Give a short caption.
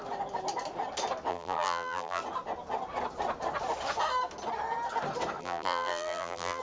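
A shop full of caged country chickens clucking and squawking over one another, with roosters crowing among them.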